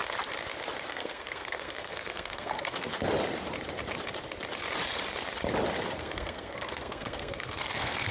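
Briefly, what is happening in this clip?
Fireworks going off in a dense, unbroken crackle, with a few louder bangs scattered through it.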